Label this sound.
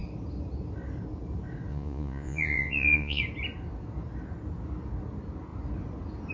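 bird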